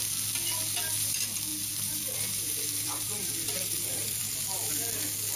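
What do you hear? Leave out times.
Pork neck and other pork cuts sizzling steadily on a Korean barbecue griddle plate over a gas burner. Metal tongs click against the griddle a few times as the meat is turned.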